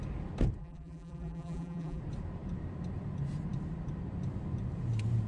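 Steady low road and engine rumble inside a car driving on snowy, bumpy roads. A single sharp thump comes less than half a second in.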